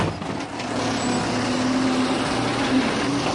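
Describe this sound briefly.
Diesel garbage truck running while its automated side-loader arm grabs and lifts a yard-waste cart.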